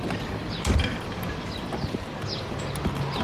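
A door thudding shut once, about half a second in, with faint chirps and small clicks around it.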